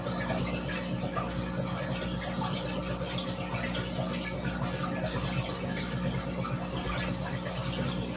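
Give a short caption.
Aquarium aeration: a stream of air bubbles rising and popping at the water surface, a steady busy patter of small pops and trickles, over a steady low hum.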